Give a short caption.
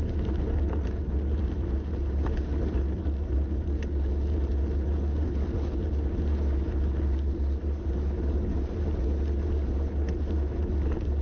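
Steady low rumble of wind buffeting the microphone and tyres rolling on the road as a bicycle descends, with a few faint ticks and rattles.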